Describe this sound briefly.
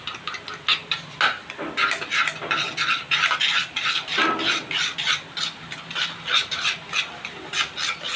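A metal spoon stirring fast in a bowl, scraping and clicking against it as PVA glue is mixed into slime. The scraping comes in busy spells with quieter stretches between.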